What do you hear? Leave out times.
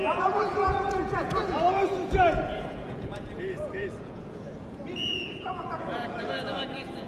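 Indistinct voices echoing through a large sports arena, in bursts.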